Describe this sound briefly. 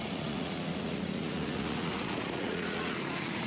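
Several go-kart engines running on a dirt oval, a steady buzzing drone whose pitch wavers slightly as the karts circulate.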